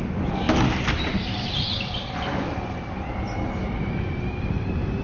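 Indoor rental go-kart's engine running under throttle, heard from on board, with short tyre squeals as the kart slides through corners on the smooth concrete floor. There is a sharp knock about half a second in.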